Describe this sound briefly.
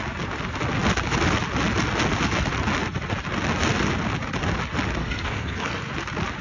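Wind rushing over a phone's microphone on a moving motorbike, a dense steady rush with road and traffic noise underneath that swells and eases with speed.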